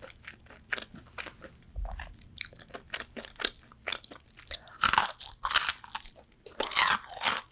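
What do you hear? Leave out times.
Crunching bites into the crispy breading of a hot-and-spicy fried chicken wing, with chewing between bites. The crunching comes irregularly, with several louder spells of dense crunching.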